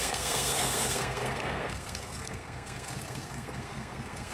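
Fishing boat's motor running steadily, with wind and water noise. A higher hum in the engine sound drops out about two seconds in, and the whole sound gets slightly quieter.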